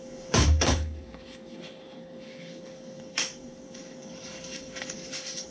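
Small items and packaging handled on a tabletop: two sharp knocks in quick succession about half a second in, then a single click a few seconds later, with faint rustling between.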